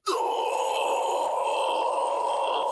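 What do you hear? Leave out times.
Isolated deathcore harsh vocal.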